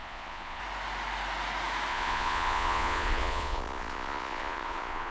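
A car driving past, the noise of its engine and tyres building up and loudest about three and a half seconds in, then dropping away.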